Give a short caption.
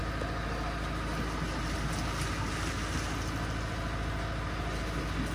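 Boat engine idling steadily, a low even drone.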